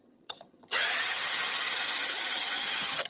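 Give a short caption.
Power drill with a screwdriver bit backing the four neck-plate screws out of a Telecaster-style guitar, one screw at a time.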